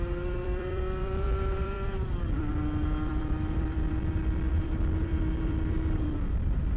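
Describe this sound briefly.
Kawasaki Ninja RR 150 two-stroke single-cylinder engine with an Eighty Racing aftermarket exhaust, ridden over a heavy low rumble.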